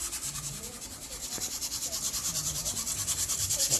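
Sandpaper rubbed by hand in quick short back-and-forth strokes, about eight a second, along the edge of a 3D-printed plastic part to flatten its uneven printed surface. The strokes ease off a little about a second in and grow stronger toward the end.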